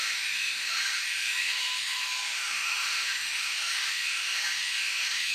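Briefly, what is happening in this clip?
Battery-powered electric hair clippers buzzing steadily as they cut through thick hair, the motor seeming to slow a little each time the blades meet the hair, which the user wonders is a sign it needs charging.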